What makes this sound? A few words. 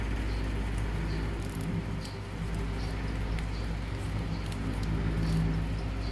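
touchscreen tapping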